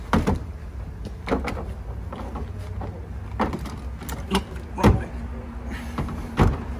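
Heavy AGM car battery being set down and shifted in the car's trunk battery tray: about half a dozen hard plastic knocks and clunks, the loudest about four and a half seconds in, over a low steady hum.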